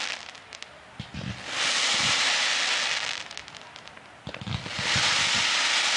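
Fireworks display: three waves of dense crackling from crackle stars, each swelling and fading over about a second and a half, with scattered sharp pops and low thuds between them.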